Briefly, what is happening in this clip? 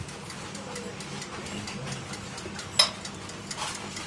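Mechanical timer on an electric oven-toaster-grill ticking faintly.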